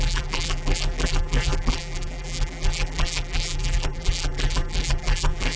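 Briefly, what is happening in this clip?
A deck of oracle cards being shuffled by hand.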